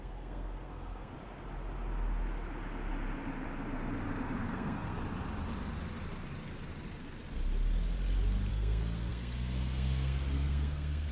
Berlin: Vermessungspunkt Friedelstraße / Maybachufer - Klangvermessung Kreuzkölln ::: 29.06.2012 ::: 02:07